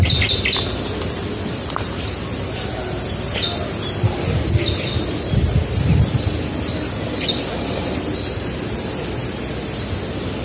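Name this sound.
insects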